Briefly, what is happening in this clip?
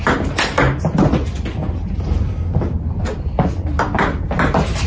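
Table tennis rally: the ball clicking off a paddle faced with Xiom Omega VII China rubber and bouncing on the table.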